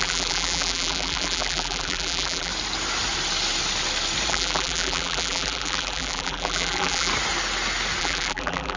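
Seasoned chicken pieces sizzling loudly as they brown in a steel pot over a wood fire, a steady hiss that cuts off abruptly near the end.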